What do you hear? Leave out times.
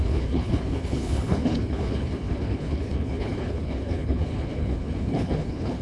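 Hankyu 7000-series electric train heard from inside the car while it runs: steady wheel-and-rail rumble with clacks over rail joints.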